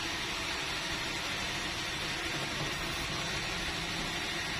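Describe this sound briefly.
Sawmill band saw running while hardwood timber is fed through it, a steady, even hiss of blade and machinery.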